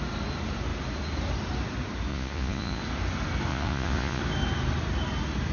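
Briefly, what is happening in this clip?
Steady low background rumble with hiss, with no distinct event standing out.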